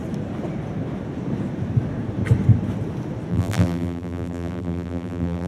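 Hooves of a cantering show jumper thudding on the sand footing of an indoor arena, a few dull beats in the middle, with one sharper knock among them, over a steady background rumble of the arena.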